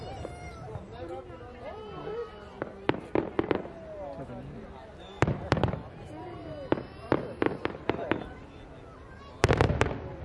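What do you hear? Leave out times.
Aerial fireworks bursting in a display.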